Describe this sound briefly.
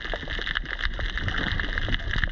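Underwater ambience picked up by a camera submerged in its waterproof housing: a steady hiss with a dense crackle of tiny clicks.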